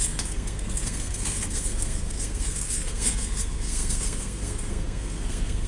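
GAZ-A68R52 City (GAZelle City) minibus on the move, heard from inside: a steady low engine and road rumble with frequent light rattles and clicks.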